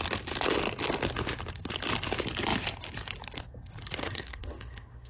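Foil wrapper of a Topps Chrome trading-card pack crinkling as it is torn open and peeled back from the cards; the crinkling stops about three and a half seconds in, leaving faint handling sounds.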